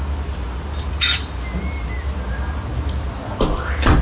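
Kitchen utensils and dishes clinking and knocking: a sharp click about a second in and two knocks near the end, over a steady low hum.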